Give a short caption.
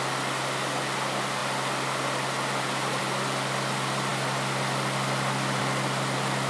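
Stream water running steadily, with a steady low hum underneath.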